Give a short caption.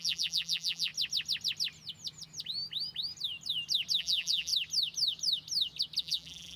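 Domestic canary singing.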